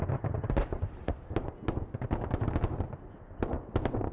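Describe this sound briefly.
Live-fire barrage: a dense, rapid stream of sharp reports like automatic weapons fire over a steady low rumble of detonations.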